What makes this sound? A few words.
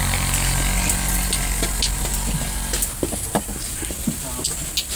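wood fire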